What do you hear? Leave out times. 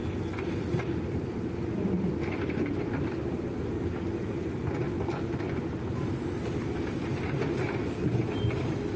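Diesel engine of a backhoe loader running steadily under load while its backhoe arm digs into broken concrete and rubble, with a few scattered knocks from the bucket.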